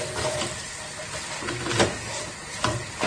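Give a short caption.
Wooden spatula stirring shredded cabbage into masala in an aluminium pot, with irregular scrapes and knocks against the pot over a light sizzle.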